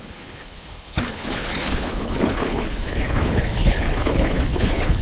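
Mountain bike riding down a rocky dirt trail: wind buffets the microphone and the tyres crunch over dirt and stones. The run starts fairly quiet, then a sharp click about a second in, after which the noise builds and stays loud.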